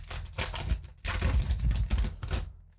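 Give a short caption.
A Magic: The Gathering booster pack's foil wrapper being torn open and crinkled by hand.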